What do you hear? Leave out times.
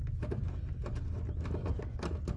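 Irregular clicks, taps and light scrapes of hand tools and metal parts during work on a heat pump's electrical panel, as its contactor is being changed, over a low steady hum.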